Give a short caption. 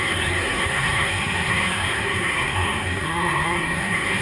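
Snowmobile engine running at speed through deep powder, heard from the rider's seat.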